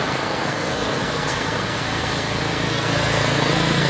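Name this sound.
vehicle engine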